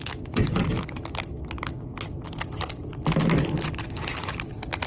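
Yu-Gi-Oh! trading cards being handled and laid down, with the foil wrapper of a booster pack crinkling: a string of small clicks and snaps, and two louder rustles about half a second in and about three and a half seconds in.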